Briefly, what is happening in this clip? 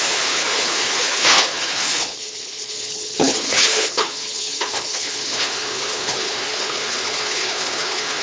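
Numatic Hetty canister vacuum running steadily with a constant hum, its hand tool cleaning beard trimmings and nail clippings off a bathroom counter. A few sharp knocks cut in now and then.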